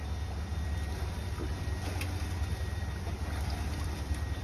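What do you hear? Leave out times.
Steady low rumble of wind buffeting the microphone on an open fishing boat at sea, with the sea washing around the hull and a few faint clicks.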